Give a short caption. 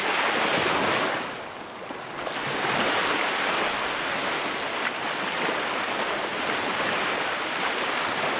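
Small waves of the Chesapeake Bay breaking and washing up on a sandy beach.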